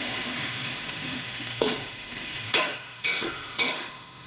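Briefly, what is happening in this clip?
Carrots and French beans sizzling in a pan just after water is added.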